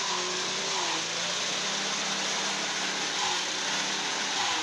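Forage chopper powered by a small petrol engine, running steadily while green stalks are fed through its blades. The engine's pitch dips briefly several times as the stalks load it.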